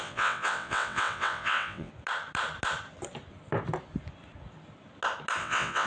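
Hammer tapping on the metal bayonet cap of an LED bulb to fix the wires to the cap's pins without solder. Quick, sharp metallic taps with a short ring, about four a second for three seconds, then a few scattered taps, a short pause and a quick run of four more near the end.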